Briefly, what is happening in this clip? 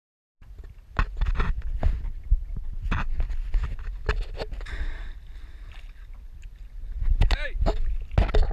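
Water sloshing and splashing with a heavy wind rumble on a camera at the water's surface, with sharp knocks and some voices.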